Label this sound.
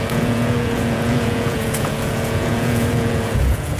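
truck engine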